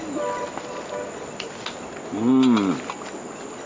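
Steady high-pitched chorus of insects such as crickets. About two and a half seconds in there is a short voiced 'hmm' from a person, and just before it a couple of faint clicks.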